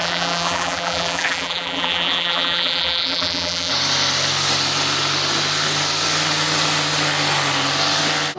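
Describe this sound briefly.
Small petrol engine running steadily at a fairly constant speed, its tone drifting a little.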